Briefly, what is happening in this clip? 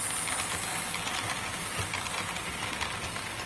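Model railway side-tipper ballast wagons rolling past on the track, their wheels clicking irregularly over the rail joints, over a faint steady low hum.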